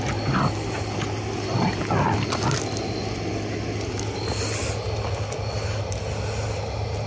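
Puppies growling in play, a few short growls about half a second in and again between one and a half and two and a half seconds in, over a steady low hum.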